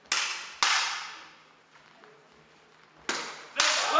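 HEMA sabres striking in a fencing exchange: four sharp cracks in two quick pairs, one pair shortly after the start and one near the end, each ringing on in the hall's echo.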